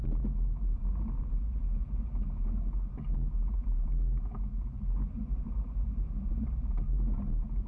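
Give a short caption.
A 2001 Jeep Wrangler TJ's 4.0-litre straight-six running at low speed on a trail. The exhaust has a muffler-back delete, so it has a loud, uneven rumble, with occasional short knocks and rattles from the body and suspension.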